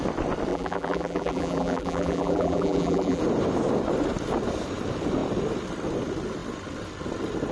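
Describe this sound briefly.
A vehicle driving along a street.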